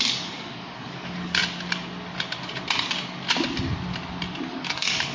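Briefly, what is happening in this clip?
Glass marbles clicking against one another and against the aquarium's glass floor as a hand gathers them: an irregular run of sharp clicks.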